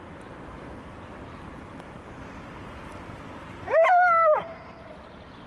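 A dog gives one high, pitched whine of under a second, about four seconds in, rising at the start and dropping at the end, over a steady background hiss.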